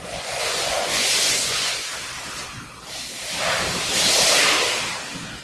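A person rolling side to side on a floor mat in a spinal rotation stretch: two long swishing swells of breath and clothing rustle, about three seconds apart.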